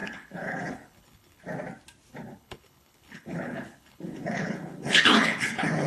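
English bulldog puppies growling in a string of short bursts as they play-fight, loudest about five seconds in.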